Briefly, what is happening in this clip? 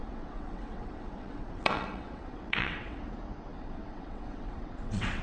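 Snooker shot: a sharp click of the cue tip striking the cue ball.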